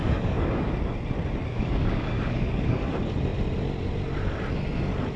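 BMW K1200GT's inline four-cylinder engine running as the motorcycle rides along, under steady, irregular wind rumble on the bike-mounted camera's microphone.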